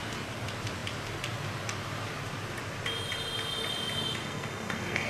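Street ambience: a steady background of traffic and alley noise with scattered faint taps. A high steady beep-like tone sounds for about a second and a half around the middle.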